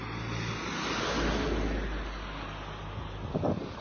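A motor vehicle passing by over a low engine hum, its noise swelling to a peak about halfway through and then fading.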